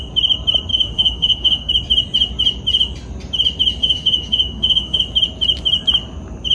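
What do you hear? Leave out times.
A single insect chirping.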